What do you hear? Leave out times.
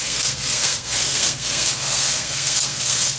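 Wet shop rag rubbing back and forth over the metal shell of a muffler, wiping away a baking soda and lemon juice paste used to loosen rust. The scrubbing is steady.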